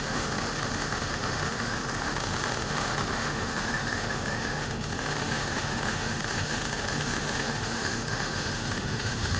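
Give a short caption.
Electric arc welding at the base of a steel post: a steady hissing arc, with a low even hum underneath.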